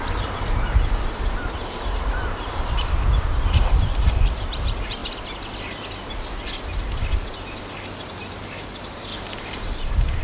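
Songbirds chirping, with a run of short, repeated falling whistled notes about two thirds of the way in. Under them, a gusty low rumble of wind on the microphone comes and goes.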